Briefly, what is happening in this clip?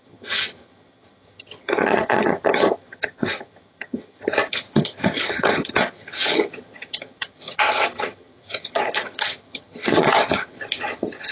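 Origami paper rustling and crinkling in irregular bursts with short pauses, as it is folded by hand and its creases pressed.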